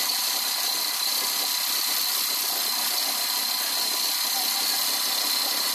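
A CNC lathe's spinning chuck while a boring bar with a carbide insert cuts a 0.6 mm step into the soft jaws to fit them to the part. It makes a steady machining noise with a thin high whine running through it.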